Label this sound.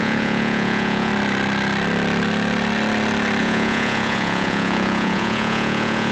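tractor engine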